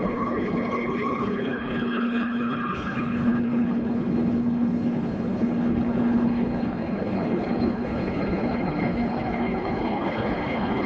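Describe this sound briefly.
Metrovagonmash Rusich metro train running through an open-air station: the rumble of wheels on the rails under a steady hum, with the electric traction drive's whine gliding up and down in pitch.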